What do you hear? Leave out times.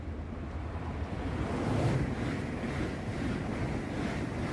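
Two coupled Class 387 Electrostar electric multiple units passing through the station at speed.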